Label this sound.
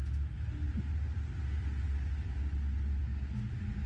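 car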